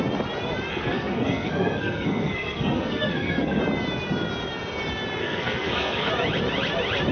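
Machinery of a bridge-girder launching gantry: a pitched whine with several overtones rises for about two seconds, then slowly falls and dies away about five and a half seconds in, over a steady low rumble. A rapid run of short rising chirps takes over near the end.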